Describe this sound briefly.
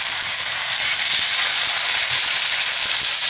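Marinated beef slices sizzling in hot sunflower oil on a heavy dosa griddle: a steady frying hiss that goes on as more pieces are laid in.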